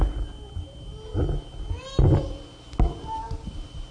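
A few short, meow-like cries, the second louder and rising in pitch, between two sharp knocks, one at the start and one about three seconds in.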